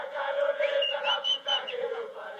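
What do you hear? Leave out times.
A group of men chanting and singing together in celebration.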